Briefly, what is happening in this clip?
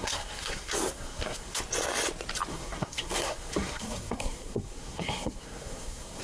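Close-miked eating: glass noodles slurped from a bowl of broth, with wet chewing and mouth clicks in between.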